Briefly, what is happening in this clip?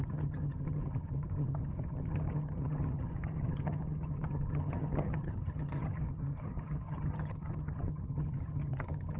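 Mountain bike riding a dirt singletrack: a steady low rumble of wind and tyre noise on the camera's microphone, with small clicks and rattles from the bike.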